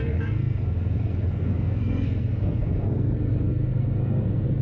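Bristol Veloce 500 motorcycle engine running steadily under the rider at city cruising speed, a constant low drone.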